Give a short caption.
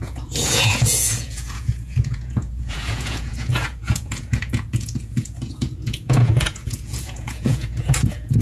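Plastic stirrer working sticky glitter glue slime in a plastic tub: a run of quick wet clicks and taps against the tub.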